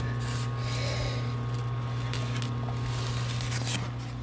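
Eggs and the egg tray being handled: a sharp knock just after the start, then light rustling and rubbing, with a louder rustle near the end, over a steady low hum.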